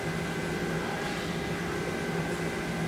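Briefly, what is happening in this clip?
Haas ST-15Y CNC lathe running with a steady machine hum of motors and fans, with a few short high beeps from the control keypad as keys are pressed.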